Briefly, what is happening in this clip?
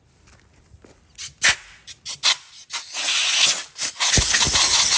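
Compressed-air blow gun blasting packed dirt off a chainsaw.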